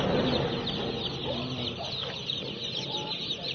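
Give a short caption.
A crowd of Cobb 500 broiler chicks peeping, many short high calls overlapping in a steady chorus.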